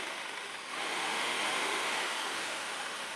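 Ozito JSG 442VK corded variable-speed jigsaw motor running unloaded, its reciprocating drive making a steady mechanical run. It drops briefly about half a second in, picks up again, then eases off near the end. The motor is still strong and in working order.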